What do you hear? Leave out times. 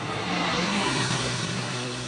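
A small van drives past close by and away down the road.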